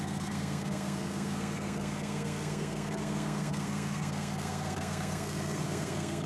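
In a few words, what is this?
car engine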